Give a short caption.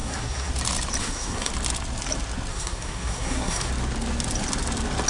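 Suzuki Jimny Sierra driving slowly on a rough dirt road: a steady low engine and tyre rumble with scattered knocks and clicks from the bumps, and brief high squeaks now and then.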